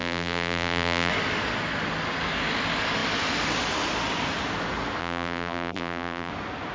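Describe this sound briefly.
Cars driving past over the crossing.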